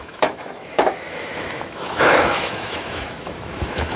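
A few light clicks and knocks of equipment being handled on a hive roof, with a short rustle a little over two seconds in.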